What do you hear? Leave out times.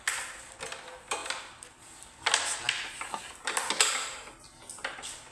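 A microphone cable with a metal plug being swung and shaken, giving irregular clicks and short swishes.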